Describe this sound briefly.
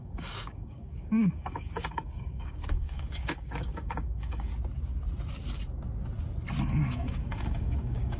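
Chopsticks scraping and tapping in a plastic food container of rice, with plastic rustling and two sharp clicks, over a steady low rumble.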